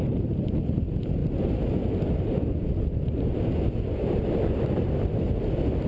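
Airflow buffeting a paraglider pilot's microphone in flight: steady, loud wind noise, deepest in the low end, with no other event standing out.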